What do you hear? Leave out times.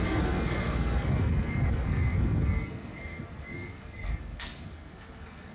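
Heavy diesel earthmoving machinery at work.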